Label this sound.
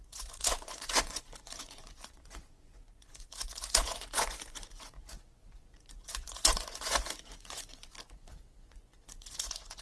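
foil card pack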